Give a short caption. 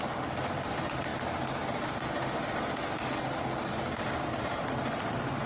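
Paper from an old newspaper page being handled and creased by hand: scattered small crinkles and ticks of paper over a steady faint hiss.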